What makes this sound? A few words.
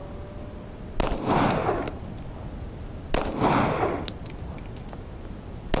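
handgun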